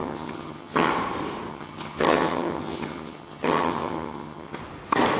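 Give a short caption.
Tennis ball struck by rackets in a rally.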